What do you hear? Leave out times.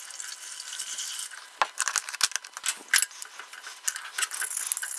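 Metal hand-drill parts (cast gears, frame and small pieces) clanking and clinking as they are handled and set into a galvanized steel bucket.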